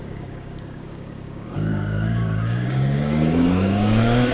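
Triumph Trident 660's three-cylinder engine running at a steady low note, then about two seconds in it gets louder and its pitch climbs steadily as the bike accelerates. Near the end the pitch drops suddenly at a gear change.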